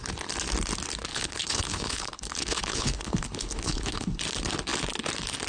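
Small clear plastic bags of metal charms crinkling and crackling as they are handled.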